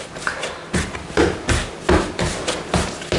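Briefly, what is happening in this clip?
Bread dough being kneaded and pressed by hand on a floured wooden worktop.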